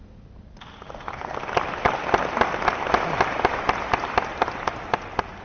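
Audience applause that starts about half a second in and swells, with loud single claps keeping an even beat of about four a second through it, then fades near the end.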